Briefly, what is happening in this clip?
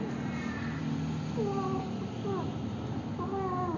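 Female cat in heat calling.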